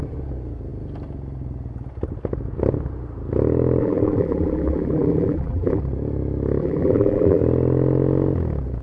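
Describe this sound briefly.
A 2013 Triumph Thruxton 900's air-cooled parallel-twin engine, heard through its aftermarket TEC exhaust while riding.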